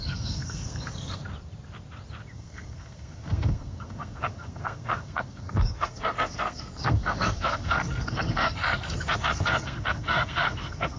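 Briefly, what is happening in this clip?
Red-legged partridges calling: runs of rapid, evenly repeated chattering notes.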